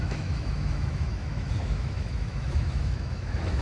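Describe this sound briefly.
Freight train of tank cars rolling past: a steady low rumble of steel wheels on rail, with a few sharp clicks.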